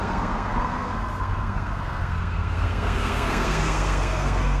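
Street traffic going by, a steady rush of road noise with a vehicle passing close and growing louder over the last couple of seconds.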